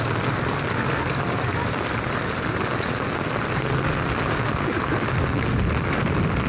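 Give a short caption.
Rain falling on standing floodwater and wet ground: a steady, even hiss with faint scattered patter.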